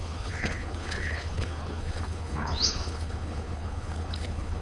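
Birds calling outside: two short calls about a second in and a quick rising chirp near the middle, over a low steady hum. There are faint soft taps as whole tomatoes are set into a pressure cooker of sliced onions.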